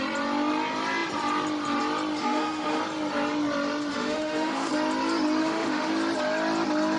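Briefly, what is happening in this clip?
Nissan Z's V6 held at high, steady revs through a burnout, with the spinning rear tyres squealing on the pavement.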